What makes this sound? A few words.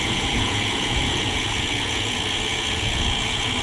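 wind noise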